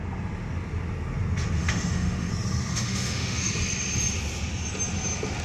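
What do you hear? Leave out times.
Steady low rumble of road and engine noise heard from inside a moving car in city traffic, with an articulated city bus running close alongside.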